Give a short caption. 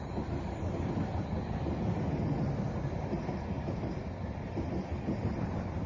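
WAP7 electric locomotive sounding its multi-tone horn in two long blasts.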